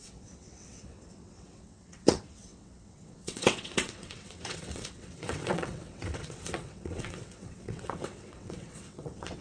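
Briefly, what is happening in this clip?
Hands crushing dry, dusty gym chalk blocks, with irregular crunches and crumbles.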